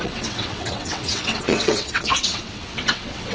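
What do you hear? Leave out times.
Close-up eating sounds: mouth smacking and chewing, and fingers mixing water rice (pakhala) in steel bowls, heard as scattered short wet clicks and smacks.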